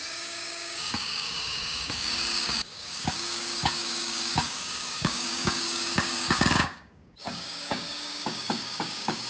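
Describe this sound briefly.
Cordless drill driving screws into a wooden bed frame.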